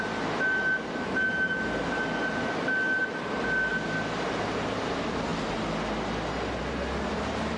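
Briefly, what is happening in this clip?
Volvo wheel loader's diesel engine running amid a steady din of heavy machinery.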